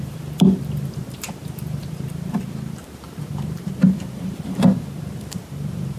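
A cat batting and chewing a purple toy against the carpeted floor of a cat-tree condo: a sharp knock under a second in and two more about four and five seconds in, with a few fainter ticks between, over a low steady hum.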